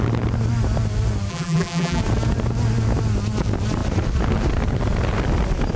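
DJI Phantom quadcopter's motors and propellers running loud and close, heard from the drone's own camera, with a steady motor hum that wavers slightly in pitch and fluttering propwash as it descends and sets down in grass.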